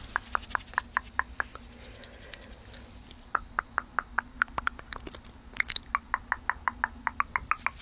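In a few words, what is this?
tongue click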